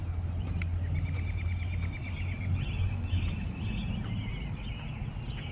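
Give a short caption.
Songbirds chirping and singing in short phrases.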